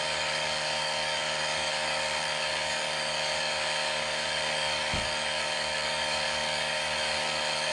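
Built-in electric air compressor of an Auxito AJ01 jump starter running steadily as it inflates a low car tire. A brief low thump sounds about five seconds in.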